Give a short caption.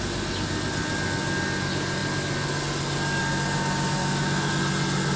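2010 Mercedes C300 4Matic's 3.0 L V6, fitted with a custom exhaust with an X-pipe, idling steadily.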